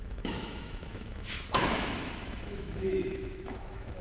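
Badminton racket striking the shuttlecock during a rally: a faint hit about half a second in, then a louder sharp smack a little under two seconds in that rings on in the echo of the hall.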